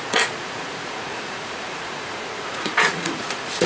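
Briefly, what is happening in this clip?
Plastic squeeze bottles of acrylic paint being handled and set down on a table.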